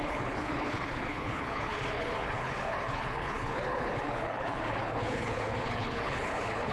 Manuel J. Clouthier, Punta Campestre, León, Gto., Mexico - A la entrada del gimnasio Sport City.
At the entrance of the Sport City gym.
I made this recording on april 23rd, 2022, at 2:45 p.m.
I used a Tascam DR-05X with its built-in microphones and a Tascam WS-11 windshield.
Original Recording:
Type: Stereo
Esta grabación la hice el 23 de abril de 2022 a las 14:45 horas.